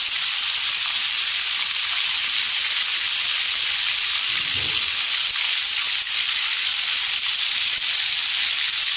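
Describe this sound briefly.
Paneer cubes sizzling as they shallow-fry in hot oil in a kadai: a steady, loud hiss.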